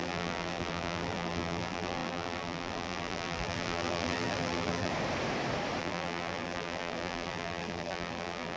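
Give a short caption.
Ocean surf washing on a beach.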